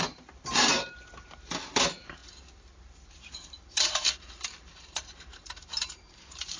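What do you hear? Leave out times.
Metal camping-stove parts (steel windscreen and stand pieces, a brass burner and its brass windscreen) clinking and knocking against each other and the table as they are picked up and set down. There are scattered knocks.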